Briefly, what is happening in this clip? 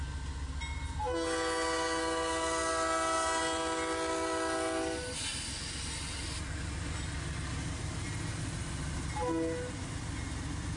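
Approaching CSX diesel locomotive's multi-note air horn, which the railfan identifies as a Nathan Airchime RS-3K, sounding the grade-crossing signal.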